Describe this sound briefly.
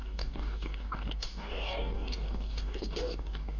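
Close-miked chewing of soft, wet food: many sharp mouth clicks and smacks.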